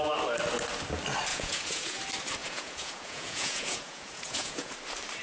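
A man's voice briefly at the start, then faint rustling with a few sharp clicks.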